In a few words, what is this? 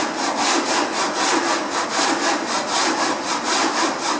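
linear cart drive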